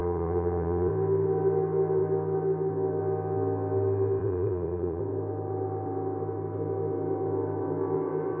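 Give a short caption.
Gong played for a sound bath, ringing in a long continuous wash of many overlapping tones.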